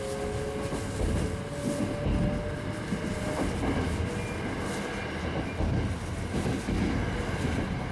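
Hankyu 8200 series electric train heard from on board, its Toshiba GTO inverter and traction motors giving a set of tones that climb slowly in pitch as the train gathers speed. The wheels thump over rail joints at irregular intervals, the loudest about six and a half seconds in.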